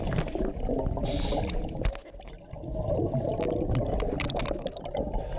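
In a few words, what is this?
scuba bubbles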